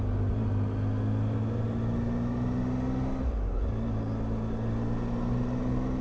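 Motorcycle engine pulling under acceleration, its note rising slowly in pitch, with a short break between gears about three and a half seconds in before it climbs again. Wind noise over the microphone runs underneath.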